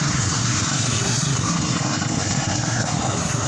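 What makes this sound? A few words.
vehicle engine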